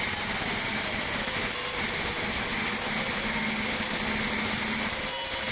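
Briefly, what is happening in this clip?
Detroit Diesel Series 60 inline-six diesel running hard under load on an engine dynamometer, a loud steady roar with a high whine on top.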